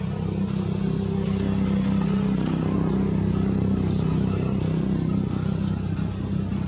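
An engine running with a steady low hum, swelling to its loudest in the middle and easing off near the end.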